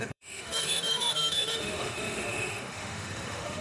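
A crowd of people talking and calling out on a roadside over traffic noise. A vehicle horn sounds steadily for about two seconds, starting just under a second in.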